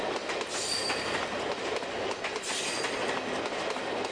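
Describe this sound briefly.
A diesel-hauled passenger train passing close at speed.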